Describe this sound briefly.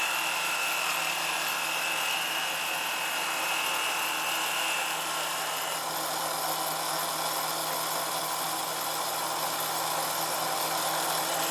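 Wood lathe running while a carbide-insert cutter on the cross slide turns a wooden spindle: a continuous hiss of wood being cut over the steady hum of the machine.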